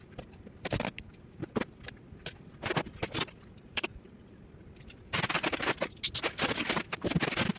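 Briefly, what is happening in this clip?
Clothes and hangers being handled in a wardrobe: scattered clicks and knocks of hangers and items being moved.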